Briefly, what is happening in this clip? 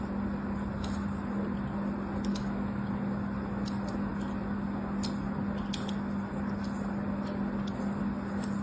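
A thin blade scoring lines into a bar of soap: light, crisp ticks and scratches at irregular intervals, over a steady low hum.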